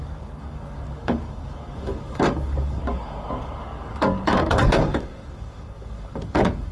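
Scattered sharp clicks and knocks of nuts, washers and a hand tool as the nuts are fitted and done up on the window's backing plate bolts, with a quick cluster of several knocks a little past the middle.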